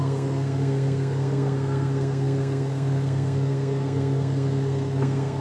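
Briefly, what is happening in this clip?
A steady low machine hum, like a small fan motor.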